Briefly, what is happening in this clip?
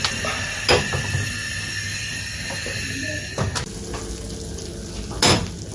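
Metal roasting tray and oven rack clattering and scraping as the tray is handled.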